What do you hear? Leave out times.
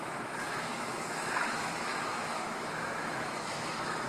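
Steady rushing noise like wind on the microphone, with faint soft thuds at fairly even spacing from a horse's hooves tölting on soft arena footing.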